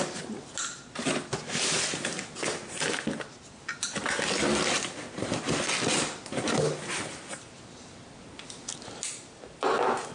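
Folding pocket knife slicing through packing tape on a cardboard box, followed by tape being peeled off and cardboard flaps scraping and rustling in irregular rips and scrapes. There is a sharp rip or scrape about nine and a half seconds in.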